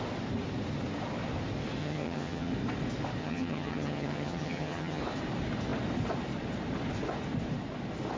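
Sansin five-colour flexo printer for corrugated carton board running in production: a loud, steady machine noise with a dense, irregular clatter of clicks as printed board sheets feed through onto the delivery conveyor.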